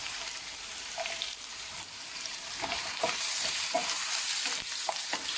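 Chopped onion, garlic, dried red chillies and panch phoron sizzling in hot olive oil in a nonstick frying pan, frying a tadka. From about two and a half seconds in, a wooden spatula stirs them, scraping and tapping on the pan.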